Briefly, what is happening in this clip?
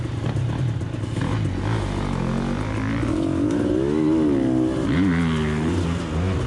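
Enduro dirt bike engine heard close up, ridden off-road.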